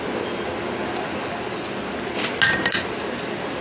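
A hot glue gun set down on the craft table: two quick clinks close together about two-thirds of the way in, each with a short ringing note.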